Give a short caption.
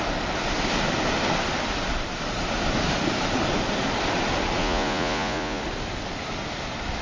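Small sea waves breaking and washing in the shallows, a steady surf noise that eases briefly a few times, with wind buffeting the microphone.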